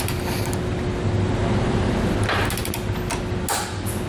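Torque wrench ratcheting and clicking on the hitch's hex mounting bolts as they are torqued to spec: a quick run of clicks at the start, another about two and a half seconds in, then single clicks.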